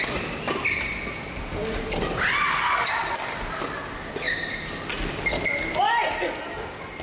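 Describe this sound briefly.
Badminton rally in a large indoor hall: repeated sharp cracks of rackets striking the shuttlecock, mixed with short squeaks of court shoes on the floor, with echo from the hall.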